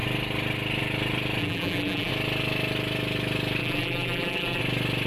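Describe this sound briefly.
Engine of a motorized outrigger boat running steadily while under way.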